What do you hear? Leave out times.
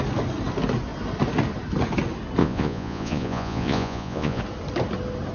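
A train running in an underground station: a steady low rumble with frequent small clicks and knocks.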